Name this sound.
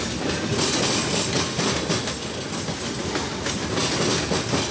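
freight train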